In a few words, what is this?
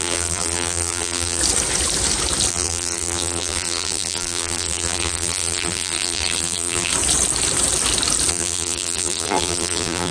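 stream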